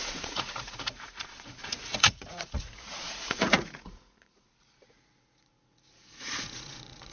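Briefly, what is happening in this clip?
Handling noises around and inside a frozen Renault Laguna II: scraping and rustling, with sharp knocks and thunks from the door and cabin.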